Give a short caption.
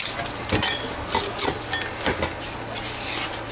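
Scattered light clicks and clatters of hands working a machine and its controls, about ten sharp knocks.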